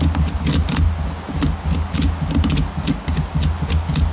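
Small, irregular clicks of a thin flathead screwdriver turning the main jet out of a Honda pressure washer's carburetor, the screwdriver tip and the carburetor body ticking against each other as the jet is unscrewed. A low steady hum runs underneath.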